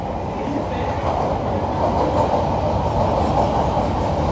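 Chicago CTA rapid-transit train running, heard from inside the car: a dense rumble of wheels on rail that grows steadily louder.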